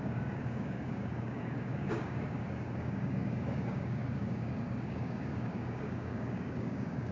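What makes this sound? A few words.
machine hum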